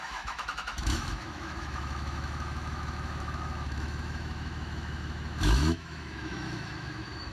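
2003 Dodge Ram's 5.9-litre Cummins turbo-diesel inline-six cranking for about a second, catching and settling into a steady diesel idle. About five and a half seconds in it is blipped once, briefly and loudly, then drops back to idle with a faint falling whistle.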